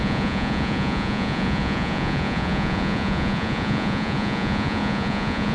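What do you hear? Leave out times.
Small drone's electric motors and propellers whining steadily, heard close up from on board.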